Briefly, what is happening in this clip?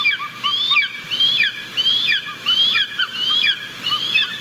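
A young Japanese golden eagle calling over and over.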